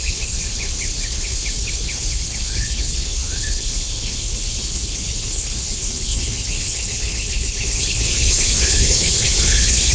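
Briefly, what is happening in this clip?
Outdoor nature ambience: a steady hiss with repeated fast ticking trills and short upward chirps from small wild creatures.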